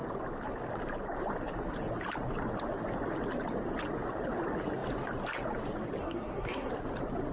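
Underwater water ambience: a steady low watery hiss with a few faint clicks, twice a little louder.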